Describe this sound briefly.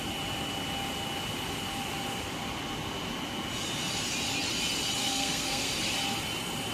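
Glass-factory machinery of an automatic glass loading and cutting line running, a steady mechanical drone with a constant high whine.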